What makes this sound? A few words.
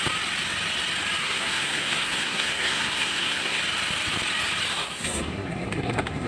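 welding arc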